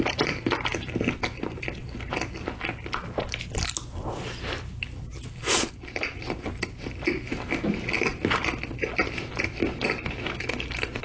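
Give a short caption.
A person biting and chewing chocolate layer cake: irregular crunches and clicking mouth sounds in uneven clusters, over a faint steady hum.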